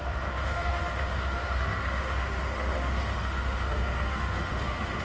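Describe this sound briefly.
Pickup truck's engine running as it drives past towing an old cannon on a spoked-wheel carriage, its tyres rolling on paving.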